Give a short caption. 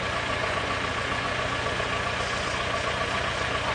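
A vehicle engine idling steadily, a constant drone that holds unchanged throughout.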